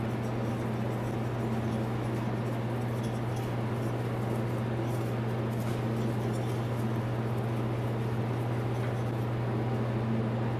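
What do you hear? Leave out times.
Steady low hum throughout, with faint clicks and scrapes of a wrench unscrewing the spark plug from a 50cc two-stroke dirt bike engine.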